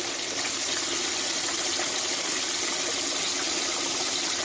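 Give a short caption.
Water jetting from a homemade PVC spray bar with drilled holes and splashing into a freezer minnow tank, pumped up from a submersible pump in a filter bucket to aerate the water.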